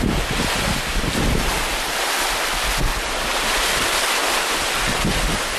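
Waves rushing past the hull of a sailing yacht under way in a rough sea, with wind buffeting the microphone. The sound swells into a louder rush about four seconds in.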